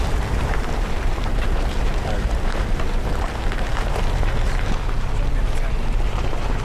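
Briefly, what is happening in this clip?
A vehicle driving on a gravel dirt road: a steady low rumble from the engine and tyres, with scattered crackle and pops of gravel under the tyres.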